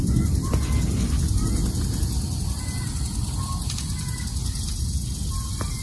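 Thunder rumbling and slowly dying away, with a few short bird calls over it.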